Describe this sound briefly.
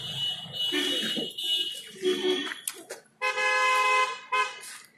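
A vehicle horn sounding.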